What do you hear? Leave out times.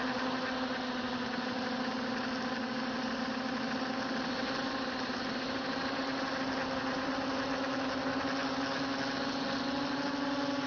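Motor and propeller of a small radio-controlled aircraft heard through its onboard camera.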